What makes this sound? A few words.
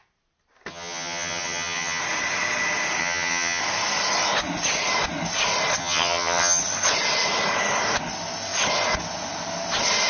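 vacuum cleaner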